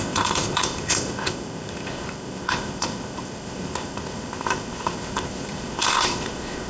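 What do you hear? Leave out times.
Hand screwdriver tightening the screws that fix a 3.5-inch hard drive into its drive tray: irregular small clicks and scrapes, bunched in short clusters.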